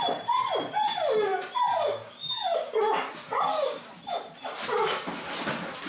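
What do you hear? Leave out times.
Dogs at rough play.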